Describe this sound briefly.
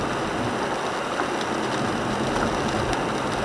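Steady road noise heard inside the cabin of a 1998 Toyota 4Runner driving on wet pavement in the rain, with scattered faint ticks of raindrops on the windshield.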